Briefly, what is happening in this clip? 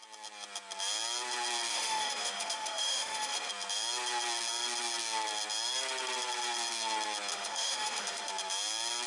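Honda MTX two-stroke enduro engine idling.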